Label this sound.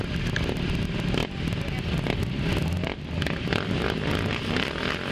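quad bikes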